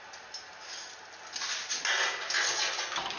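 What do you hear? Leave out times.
Irregular metallic clinks, rattles and knocks as a steel bandsaw blade is uncoiled and handled around the saw's cabinet and table.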